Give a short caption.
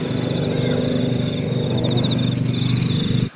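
Distant powered watercraft engine droning steadily with a fast pulsing beat.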